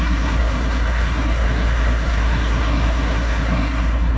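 Massey Ferguson tractor's diesel engine running steadily under load, heard from inside the cab, with a strong low hum.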